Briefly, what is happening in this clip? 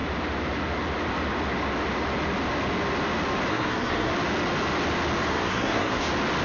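Intermodal freight cars of a BNSF train rolling past close by: steady noise of steel wheels on the rails.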